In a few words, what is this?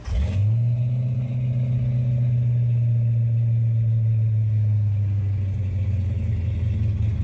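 truck engine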